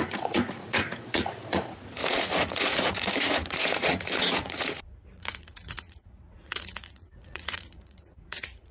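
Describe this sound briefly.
Slime being poked, pressed and squeezed by hand: a run of sharp sticky pops and clicks, with longer crackling, tearing stretches as the slime is kneaded and pulled apart.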